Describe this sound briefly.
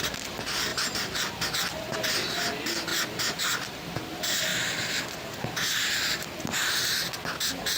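Fine-tip pen scratching across textured paper, faint: short drawing strokes one after another with brief pauses between them, and stretches of quick back-and-forth strokes.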